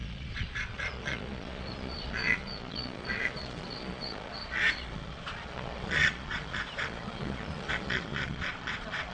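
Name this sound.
duck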